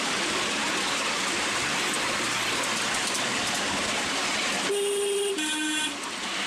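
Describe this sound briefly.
Miniature railway train running with a steady rushing rattle of wheels on track.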